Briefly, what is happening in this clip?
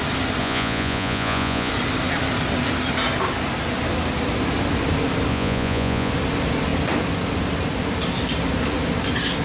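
Chopped peppers, flatbread and sausages sizzling on a commercial flat-top griddle, with metal tongs clicking and scraping on the steel plate now and then, over a steady background hum.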